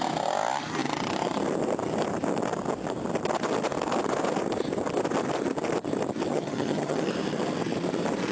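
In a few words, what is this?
dirt bike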